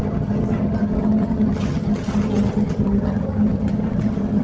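Scania OmniCity single-deck bus heard from inside the passenger saloon while under way: a steady low engine drone, with a fainter whine above it that wavers slightly in pitch.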